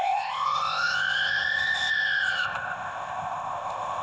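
A fire engine's siren winds up in one long rising wail, dips slightly, and cuts off suddenly a little past halfway. The steady rumble of the approaching truck's engine and tyres then carries on.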